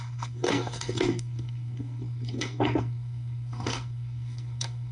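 Handling noises as a plastic model train car is moved and set aside on a foam-covered bench: a few light, scattered knocks and clicks over a steady low hum.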